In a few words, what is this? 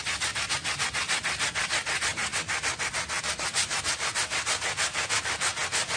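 scrub brush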